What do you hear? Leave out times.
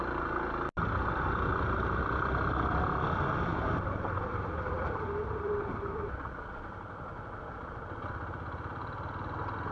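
Motorcycle engine running as the bike rides along a dirt road, with wind and road noise.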